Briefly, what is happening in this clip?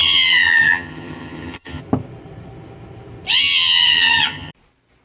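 A deaf white long-haired cat meowing loudly over and over.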